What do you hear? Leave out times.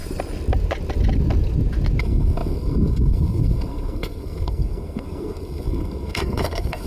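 Wind buffeting the microphone and waves lapping against a wooden boat's hull.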